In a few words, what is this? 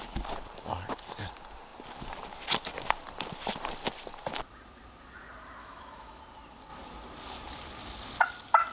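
wild turkey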